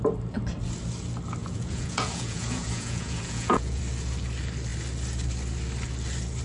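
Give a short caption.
Plastic-gloved hand squishing and tossing cubed raw tuna in sauce in a stainless steel bowl, a steady wet squelching.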